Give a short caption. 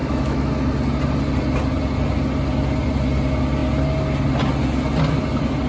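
Caterpillar 416E backhoe loader's diesel engine running steadily, with a few short knocks from the machine working the garbage pile.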